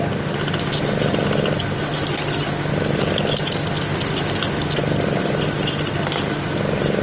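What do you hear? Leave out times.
Sphynx mother cat purring steadily as her kittens nurse.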